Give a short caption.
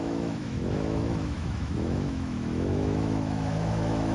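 Can-Am Maverick Sport X mr 1000R side-by-side's V-twin engine revving hard again and again, its pitch climbing and dropping with each throttle pull.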